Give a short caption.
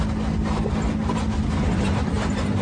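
Can-Am off-road vehicle's engine running as it drives along a rocky dirt trail, with a low rumble throughout.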